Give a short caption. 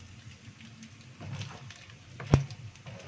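Small dried anchovies frying in hot oil in a wok, a steady sizzle, with the wooden spatula and metal strainer ladle clicking and knocking against the pan now and then as the nearly golden fish are stirred and lifted out to drain.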